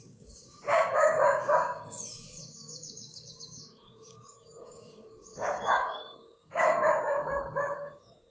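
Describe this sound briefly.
A dog barking in three bouts.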